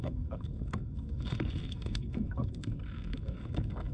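Water lapping against a plastic sit-on-top kayak hull, with many light clicks and small knocks over a steady low rumble.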